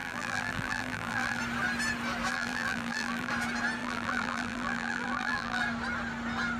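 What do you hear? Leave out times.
A large flock of Canada geese honking in flight, many calls overlapping, over a steady low hum.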